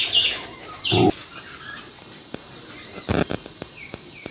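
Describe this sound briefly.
Small cage birds chirping in an aviary, with a few sharp knocks and thumps.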